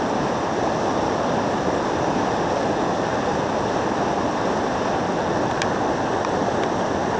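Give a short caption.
Steady rushing of a Class III whitewater rapid, white water churning over a river ledge.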